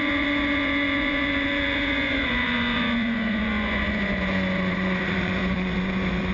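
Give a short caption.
Honda CBR1000RR inline-four sportbike engine heard onboard at speed, its note sinking and climbing again several times as the throttle is rolled off and back on through the corners, over steady wind rush on the microphone.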